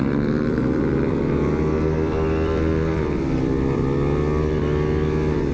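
Honda Vario scooter's single-cylinder engine running hard at highway speed, about 84 to 108 km/h, with wind noise on the microphone. The engine note holds high, dips briefly a little past halfway, then climbs again.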